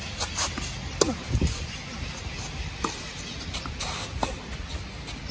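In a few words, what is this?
tennis ball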